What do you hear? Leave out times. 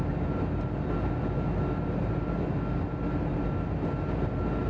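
Steady cabin noise of an Airbus A320-family jet airliner in flight: a low rumble of engines and airflow with a faint, thin whine held over it.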